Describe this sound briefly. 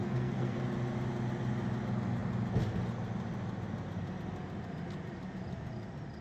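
A road vehicle's engine and tyre noise, heard from inside the moving vehicle.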